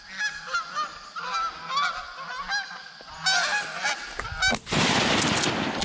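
A flock of Canada geese honking as it flies in, many short overlapping calls. About four and a half seconds in there is a sharp knock, and a much louder rushing noise with several more sharp knocks takes over.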